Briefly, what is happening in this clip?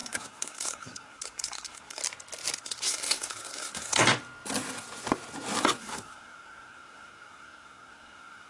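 Cardboard box and plastic wrapping being handled during unboxing: bursts of rustling, crinkling and scraping, with quiet pauses between them.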